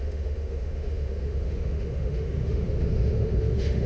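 Low steady rumble of an approaching Baldwin RS12 diesel locomotive, growing slightly louder toward the end.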